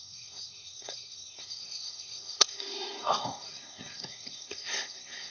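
Crickets chirping steadily in a regular rhythm, broken about two and a half seconds in by the single sharp crack of an air rifle shot at a rat. A short, muffled rustling noise follows the shot.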